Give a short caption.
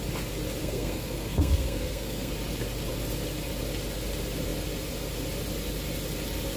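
Ground beef sizzling steadily in a frying pan.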